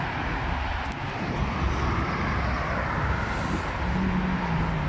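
Road traffic passing through a busy city intersection: a steady rumble of car engines and tyres on asphalt, with one car's engine hum standing out near the end as it comes closer.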